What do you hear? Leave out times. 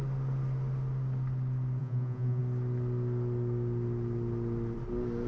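Car engine and exhaust droning steadily, heard from inside the cabin at highway speed.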